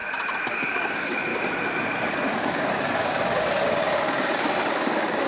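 Miniature live steam locomotive running past close by, its exhaust chuffing in a busy, steady rhythm.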